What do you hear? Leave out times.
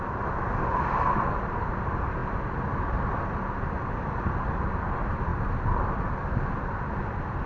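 Steady road, tyre and engine noise inside the cabin of a moving car at cruising speed: an even low rumble that grows a little louder over the stretch.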